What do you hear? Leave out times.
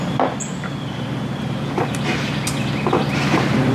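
Sharp clicks and taps of wire connectors and a screwdriver against a motorcycle battery terminal as cables are fitted and the terminal screw is worked.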